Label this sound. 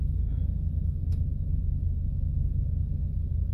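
rumble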